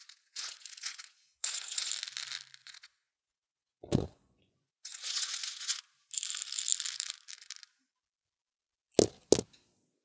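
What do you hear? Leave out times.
Mung beans stirred and scraped with a wooden stick inside the silicone ear of a binaural microphone.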